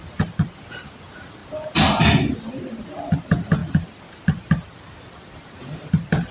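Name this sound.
computer click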